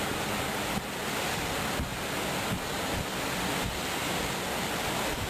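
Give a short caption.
Heavy rain pouring steadily in a thunderstorm, with wind buffeting the microphone.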